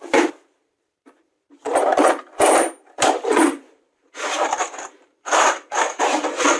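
Metal nuts and screws rattling inside plastic milk-bottle bins as the bins are shaken and handled, in a string of short rattles with brief silences between them.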